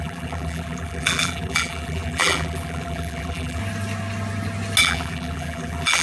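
A metal slotted spoon clinking and scraping against a stainless steel roasting tray and a ceramic bowl as roasted vegetables are scooped across. There are several sharp clinks, two close together early and others near the middle and toward the end, over a low steady hum.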